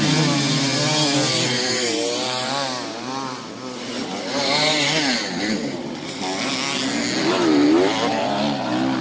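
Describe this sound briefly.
Several enduro dirt bike engines revving at once, their pitch rising and falling again and again as the throttles are worked.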